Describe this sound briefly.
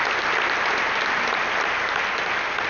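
Large audience applauding loudly.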